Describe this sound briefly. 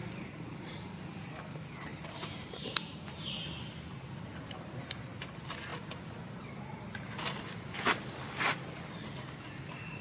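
Insects droning steadily in one high, even tone, with a few short sharp clicks scattered through.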